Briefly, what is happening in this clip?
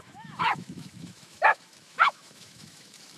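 Young Pumi puppy barking.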